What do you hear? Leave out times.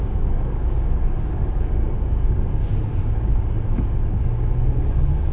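Steady low rumble of a car heard from inside the cabin: engine and road noise.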